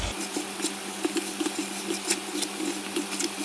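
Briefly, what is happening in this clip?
Hands rubbing butter into flour in a stainless steel bowl: faint, irregular soft patting and rustling with small ticks.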